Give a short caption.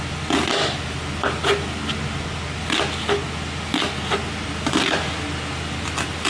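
Kitchen knife cutting onion and garlic on a cutting board.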